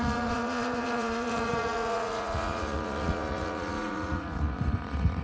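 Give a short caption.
DLE 55 single-cylinder two-stroke gas engine on an RC Slick 540 aerobatic plane, running at steady high throttle in flight. The note climbs slightly.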